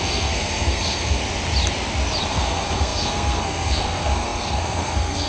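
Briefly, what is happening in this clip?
A passenger train moving slowly through a railway station, heard from a distance as a low rumble.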